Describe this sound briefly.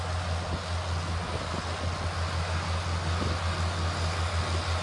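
Big farm diesel engines running steadily as John Deere tractors and a Ford 855 Cummins truck move together through a sugar beet harvest.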